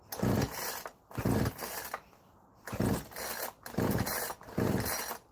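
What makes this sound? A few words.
chainsaw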